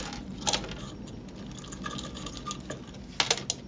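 Pieces of kiwi bark and expanded clay pebbles dropping into a plastic orchid pot and clicking against it and each other. They come in a few short rattling clusters, the loudest a little past three seconds in.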